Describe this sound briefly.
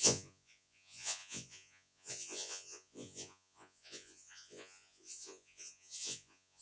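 Close-up chewing of crunchy deep-fried squid (ika karaage).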